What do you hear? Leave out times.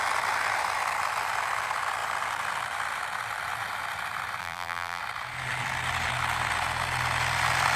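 3D-printed Stomper 4x4 toy truck's small electric motor and plastic gear train whirring steadily as it drives itself over gravel.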